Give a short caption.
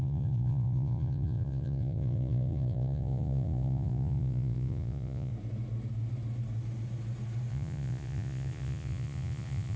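Ford 302 (5.0 L) V8 with a Comp Cams XE264HR cam, swapped into a 1999 V6 Mustang, idling steadily through Ford Racing shorty headers, an off-road H-pipe and a Flowmaster cat-back exhaust, heard at the tailpipes.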